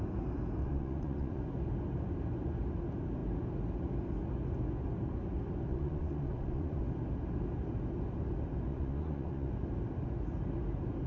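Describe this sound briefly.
Steady cabin roar of a Boeing 737-800 in flight, heard from inside the cabin beside the wing: CFM56-7B jet engine and airflow noise, heaviest in the low range and unchanging throughout.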